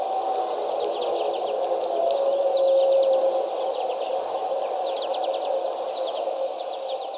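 Outdoor bird ambience: small birds chirping, with one high call repeated about three times a second and quick falling chirps, over a steady low rushing haze.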